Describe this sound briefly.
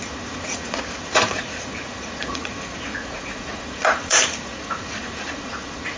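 Scissors snipping the frayed edges of stitched cotton fabric strips: a few short, separate snips.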